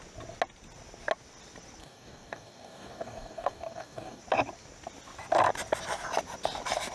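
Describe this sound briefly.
Trekking-pole tips and footsteps clicking irregularly on a dirt forest trail, over a steady high insect buzz.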